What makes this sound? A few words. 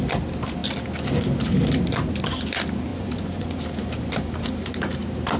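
handling clicks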